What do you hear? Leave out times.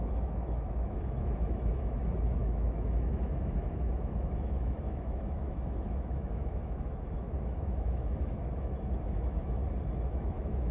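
Car driving at a steady speed on a paved road: a constant low rumble of engine and tyre noise.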